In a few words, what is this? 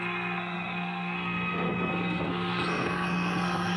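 diesel engine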